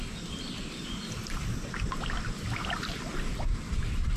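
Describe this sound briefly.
Kayak paddling on calm water: the paddle blades dip and pull through the water in irregular splashes, with water dripping off the blades.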